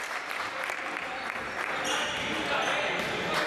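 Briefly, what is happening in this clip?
Live basketball play on a wooden court: the ball bouncing repeatedly amid players' shouts, echoing in a large sports hall.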